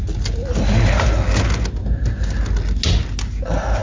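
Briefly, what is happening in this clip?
Tin snips cutting plastic zip ties off a car's wiring harness: a few sharp snapping clicks.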